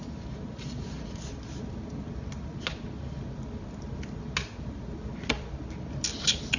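Pages of a sticker book being handled and turned: faint paper rustling with scattered light clicks, then a quick run of several crisp clicks near the end.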